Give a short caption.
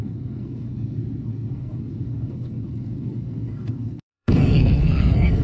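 Steady low drone of a jet airliner's cabin in flight, from the engines and the air rushing past.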